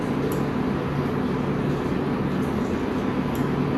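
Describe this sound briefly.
Steady low hum of computer fans.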